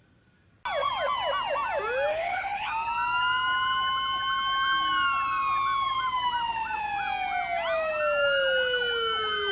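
Several emergency-vehicle sirens sounding at once, loud. One warbles fast up and down while others rise and fall in slower, long wails. They start abruptly about half a second in and cut off abruptly at the end.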